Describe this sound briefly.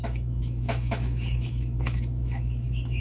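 Yu-Gi-Oh! trading cards being handled and slid one over another, giving a string of short flicks and clicks at an uneven pace.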